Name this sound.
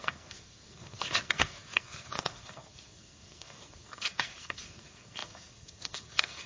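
page turning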